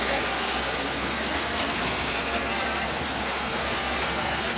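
Hitachi banknote sorting machine running, feeding notes at high speed into its stacker pockets: a steady, rapid rustle of notes over a low motor hum.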